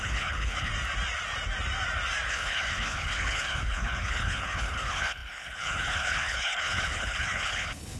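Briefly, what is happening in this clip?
A large colony of black-tailed gulls calling all at once in a dense, continuous chorus, over a low rumble.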